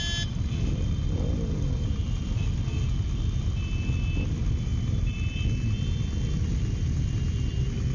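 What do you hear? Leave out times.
A motorcycle convoy riding along, with a steady low rumble of engines and road noise. Horns toot repeatedly from the group.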